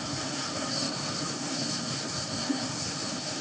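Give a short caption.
A 20-inch Jet bandsaw with a carbide-tipped Laguna Resaw King blade running and resawing a dogwood log, over the steady hum of a dust collector.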